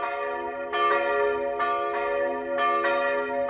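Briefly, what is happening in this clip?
Two church bells, tuned to b' and d'', swinging together in a full peal: a steady stream of overlapping strokes, each tone ringing on under the next. It is the joint ringing of both bells that calls the parish to Mass.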